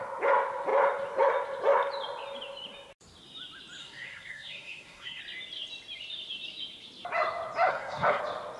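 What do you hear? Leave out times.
A scent hound barking in four bouts of rapid, evenly spaced barks. Birds chirp high in the background.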